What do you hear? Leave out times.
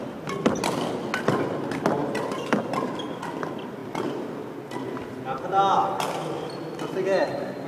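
Badminton rackets striking shuttlecocks in a coach's multi-shuttle feeding drill.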